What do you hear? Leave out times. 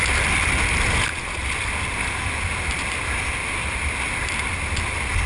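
Rushing whitewater heard from an inflatable kayak in a river rapid, over a low rumble of wind on the microphone.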